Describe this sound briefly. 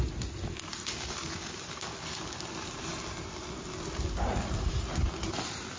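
Skewered meat kebabs sizzling over a charcoal grill, with sharp scattered crackles and pops.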